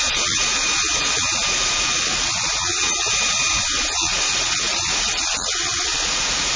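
Steady electrical hum and hiss of the recording's noise floor, with a few faint steady high-pitched tones; no clear voice stands out.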